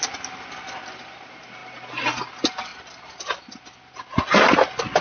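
Clicks, knocks and rustling from things being handled inside the cabin of an electric tricycle, with a louder scraping rustle near the end.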